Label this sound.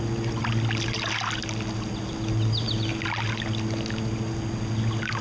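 lapping water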